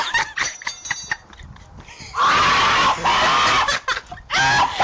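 A person coughing, spluttering and gagging on a mouthful of dry ground cinnamon, in loud harsh fits. A long rasping burst comes about two and a half seconds in.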